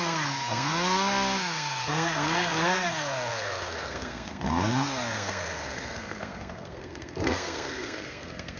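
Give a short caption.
Chainsaws running and cutting into logs, the motor pitch rising and falling over and over.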